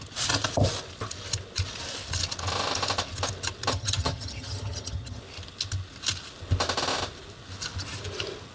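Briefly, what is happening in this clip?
Handling noise from gloved hands working a laptop's motherboard and plastic case: scattered small clicks, taps and rustles at irregular intervals.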